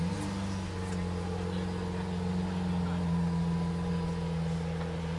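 Lamborghini Aventador Roadster's 6.5-litre V12 breathing through a Capristo aftermarket exhaust, running steadily at low revs with only a slight wobble in pitch.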